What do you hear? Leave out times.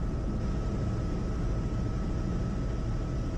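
Helicopter in flight, heard from on board: a loud, steady rotor and engine drone with a constant whine on top.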